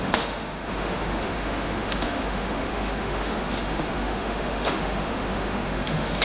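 A handful of sharp plastic clicks and taps as a white plastic scoop is worked into a tub of VPS putty impression material, two of them close together near the end, over a steady room hiss and low hum.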